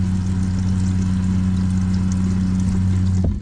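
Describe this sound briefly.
RV fresh-water pump running with a steady, loud hum as it pressurises the newly connected sink supply lines.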